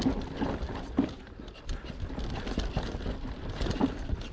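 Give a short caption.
Mondraker Superfoxy enduro mountain bike descending a rough dirt trail: dense rattling and clatter from tyres, chain and suspension over roots and bumps, with a steady low rumble.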